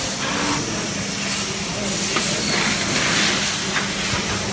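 Fiber laser cutting machine cutting metal plate: the assist gas hisses from the cutting-head nozzle, swelling and easing, over a steady machine hum.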